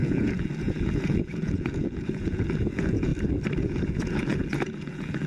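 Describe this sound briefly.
Vehicle driving over a rough forest track, its running and heavy wind buffeting on the vehicle-mounted camera making a loud, steady low rumble, with frequent knocks and rattles from the jolting.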